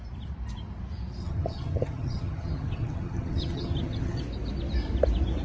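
Outdoor background noise: a steady low rumble that grows slightly louder, with scattered faint, short high chirps or ticks.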